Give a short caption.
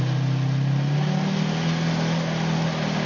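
Rally car engine heard from inside the cabin, driven hard, its revs rising and falling through the gears.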